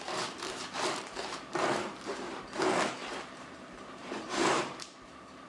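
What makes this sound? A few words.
bread knife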